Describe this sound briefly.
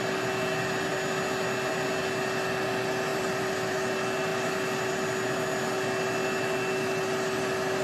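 Shop vac running steadily through a dust-collection hose, a loud whooshing rush with a steady whine.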